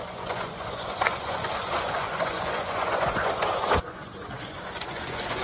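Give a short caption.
Lego High Speed Passenger Train 60051 running on plastic Lego track: its electric train motor whirs and its wheels rattle and click over the rail joints.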